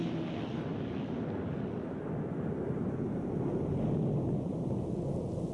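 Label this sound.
thunder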